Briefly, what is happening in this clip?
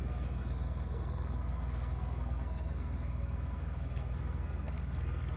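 A boat engine running with a steady low drone.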